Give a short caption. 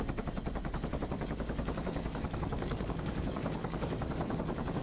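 Bell UH-1 Huey helicopter in flight: the rapid, steady beating of its two-blade main rotor over the run of its turbine, heard from inside the open-doored cabin.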